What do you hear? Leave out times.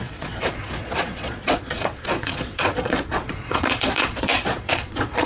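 Kitchen scissors snipping and plastic crinkling as a tightly sealed plastic pasta tray is cut open.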